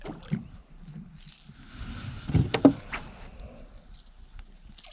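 Knocks and clatter of handling in a small fishing boat: a few knocks near the start, a quick cluster of loud knocks about halfway through, and a single knock near the end.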